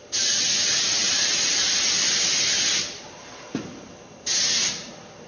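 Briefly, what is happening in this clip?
Airbrush spraying ceramic coating on compressed air.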